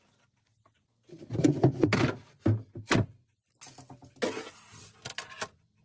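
A wooden cabinet door being opened and a tape measure blade pulled out and set against the cabinet's inside walls: a run of irregular knocks, rubs and rattles starting about a second in.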